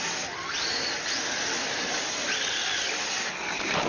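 Radio-controlled drift car's electric motor and drivetrain whining, the pitch rising and falling in several sweeps as the throttle is worked, over a steady high hiss.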